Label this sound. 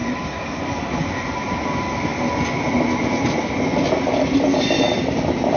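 train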